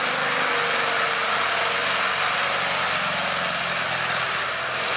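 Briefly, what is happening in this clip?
Tractor-driven AHWI forestry mulcher running, its spinning toothed drum grinding brush and wood into chips, over the tractor's engine working under load. A wavering whine rides on the dense grinding noise, which dips briefly a few times.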